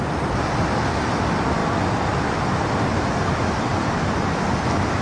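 Steady outdoor background noise: an even rumbling hiss with no distinct events.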